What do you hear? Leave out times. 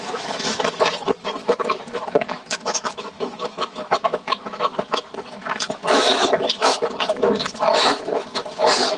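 Close-miked eating: biting into and chewing a sauce-covered hamburger, with wet mouth smacks and a dense run of small clicks all the way through.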